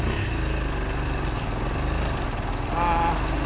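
Motorcycle engine running as the bike rides along a paved road, with wind rumbling on the microphone. A brief voice-like sound comes in about three seconds in.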